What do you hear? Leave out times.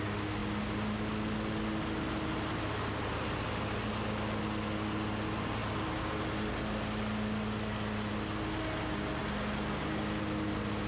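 A 2020 Hustler FasTrak 54-inch zero-turn mower runs at steady mowing speed with its blades engaged, cutting grass. The engine note holds even, with only slight dips.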